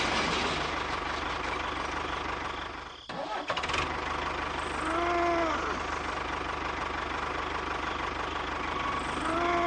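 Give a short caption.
A tractor engine runs steadily.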